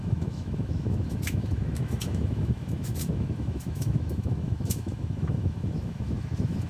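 Steady low rumble, with a few sharp cracks and crackles of dry bamboo as the outer skin of roasted khao lam tubes is cut with a knife and peeled off in strips.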